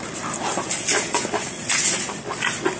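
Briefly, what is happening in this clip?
A person chewing a piece of braised chicken: faint, irregular small mouth clicks.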